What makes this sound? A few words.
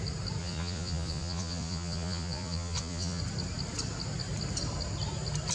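animal call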